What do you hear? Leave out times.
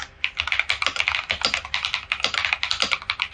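Fast, steady typing on a VN66 (MK66 Pro) mechanical keyboard fitted with KTT Red Wine linear switches lubed with Krytox 205g0, with PE-foam and foam mods and lubed stabilisers: a dense run of keystrokes, broken by short pauses a few times.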